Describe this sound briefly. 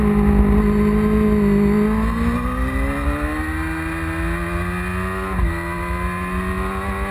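1999 Yamaha R6's inline-four engine heard from on board at track speed. Its pitch falls and rises again several times through the stretch.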